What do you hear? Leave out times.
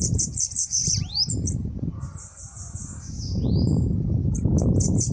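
Bananaquit (sibite) singing.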